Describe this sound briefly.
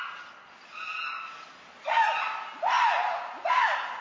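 A group of chimpanzees calling loudly, several voices overlapping in a long run of repeated high calls.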